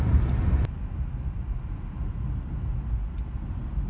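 Car cabin noise from inside a moving car: a steady low rumble that drops abruptly to a quieter hum about a second in.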